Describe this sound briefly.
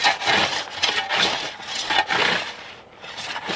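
A shovel scraping and scooping soil and crackling leaf litter in repeated irregular strokes while levelling ground.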